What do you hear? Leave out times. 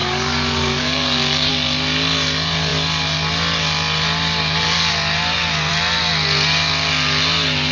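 Chevy S10 Blazer 4x4 with a loud exhaust revving hard as it churns through deep mud.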